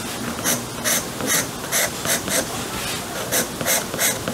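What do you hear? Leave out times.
A soft graphite drawing pencil scratching on drawing paper: faint runs of quick back-and-forth shading strokes, broken by short pauses.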